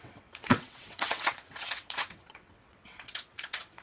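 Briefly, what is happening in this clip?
Plastic snack packet crinkling as it is handled and cut open with scissors: a run of irregular crackles and snips.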